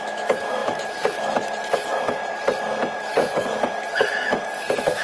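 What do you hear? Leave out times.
Chisel mortising machine cutting a mortise in a hardwood beam.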